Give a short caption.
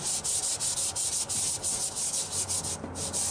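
Scotch-Brite abrasive pad scrubbed by hand against the lower cylinder-liner sealing bore of a Caterpillar D13000 engine block, wet with WD-40, in rapid back-and-forth rubbing strokes.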